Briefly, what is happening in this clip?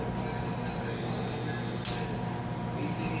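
A few sharp clicks from parts being handled in a car's engine bay.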